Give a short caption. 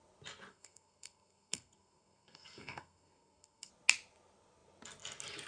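K'nex plastic pieces being snapped together by hand: irregular sharp clicks as connectors clip onto rods and a wheel, with short plastic scraping and rustling between the clicks.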